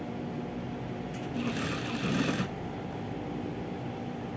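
Industrial sewing machine running briefly: one short burst of stitching, about a second long, starting about one and a half seconds in, over a faint steady hum.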